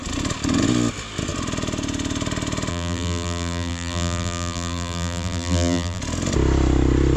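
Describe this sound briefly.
Enduro dirt bike engine revving up and down repeatedly as the bike is ridden.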